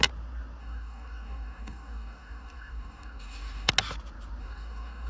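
A few sharp clicks, two just after the start and two about four seconds in, over a steady low hum.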